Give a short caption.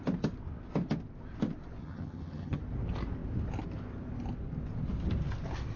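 Wind buffeting the microphone on a small boat.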